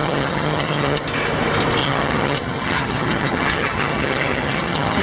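Rotary drying tube of a fertilizer drying line running: a steady mechanical noise with a low hum and frequent light knocks and rattles.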